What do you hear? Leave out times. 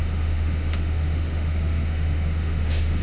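Vehicle engine running steadily, heard from inside the cab as a deep, unbroken drone.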